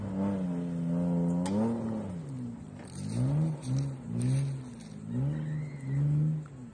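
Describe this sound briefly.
Mitsubishi Pajero's engine revving hard on a steep loose-gravel climb.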